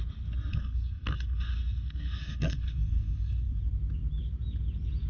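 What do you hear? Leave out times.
Wind rumbling on the camera microphone outdoors.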